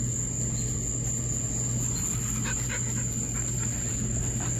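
Crickets trilling in one steady high tone, with a Doberman close by panting faintly.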